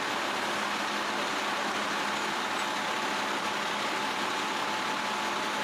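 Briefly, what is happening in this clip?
Large engine running steadily, a constant whine over an even hiss, unchanging throughout.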